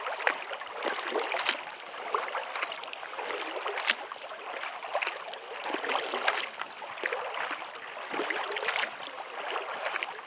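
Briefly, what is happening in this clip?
Kayak paddle strokes in calm lake water.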